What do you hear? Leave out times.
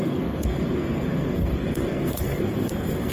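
A few small, sharp metal clicks as the SIG MPX's recoil spring guide rods and their retainer are handled.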